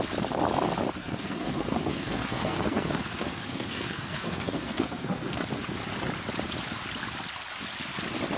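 Wind buffeting the microphone over water rushing and splashing along the hulls of a Hobie Tandem Island sailing kayak running downwind through choppy waves. A steady rush, a little stronger in the first second.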